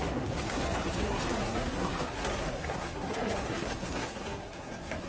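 Strong storm wind buffeting a tent, heard from inside: a continuous rushing with the fabric flapping and snapping over and over.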